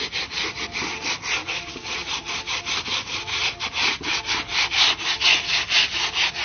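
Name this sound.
scrub brush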